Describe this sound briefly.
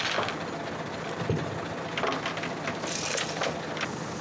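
Heavy steel chain clinking and clanking as it is piled into a metal side storage box on a truck.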